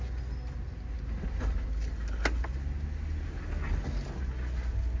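Jeep Gladiator's engine running at low speed as it crawls its second tire over a trail rock, a steady low rumble. A sharp knock about two and a half seconds in.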